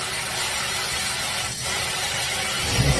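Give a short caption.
Water running steadily from a pull-down faucet sprayer into a stainless-steel sink as a small dog is rinsed.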